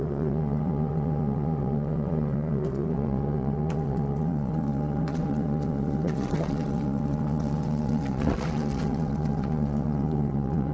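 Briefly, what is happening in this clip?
Compact excavator's diesel engine running steadily under load, with hydraulic whine that comes and goes as the boom and ripper tooth work. A few sharp cracks and knocks stand out as the tooth tears a pine stump and its roots out of the ground.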